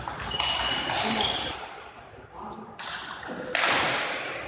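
Table tennis rally: the ball clicking off rubber paddles and the table about once a second, the loudest a hard hit nearly four seconds in that rings on in the hall. A few short high squeaks from shoes on the sports floor come between the strokes.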